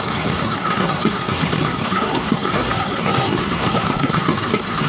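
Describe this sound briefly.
Sewing machine stitching steadily at speed, free-motion quilting through a thick quilt.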